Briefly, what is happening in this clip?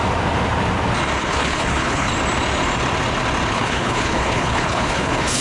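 Idling diesel engines of parked fire trucks, a steady rumble.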